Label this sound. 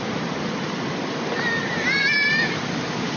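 animal call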